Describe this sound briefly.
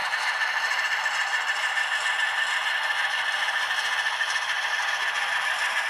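Sound-equipped model locomotive's speaker playing a recorded Alco 539 diesel prime mover sound, running steadily at raised throttle. It sounds thin, with almost no low end, as through a small speaker.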